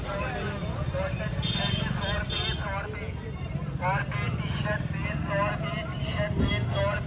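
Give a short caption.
Busy street-market hubbub: the voices of vendors and shoppers over the steady rumble of motorcycle and road-traffic engines.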